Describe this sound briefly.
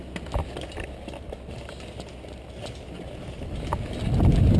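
Footsteps on dry fallen leaves and twigs, with scattered sharp clicks.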